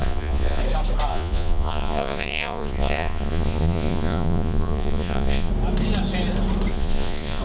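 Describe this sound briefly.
New Flyer D40LF city bus heard from inside while under way: its Cummins ISL diesel and Allison B400R automatic transmission running, the engine note stepping up and down several times. Indistinct voices run over it.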